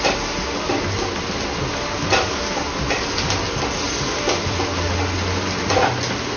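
Chopped green chillies, ginger and garlic sizzling in mustard oil and butter in a pan while being stirred, with a spatula clicking against the pan now and then, loudest about two seconds in.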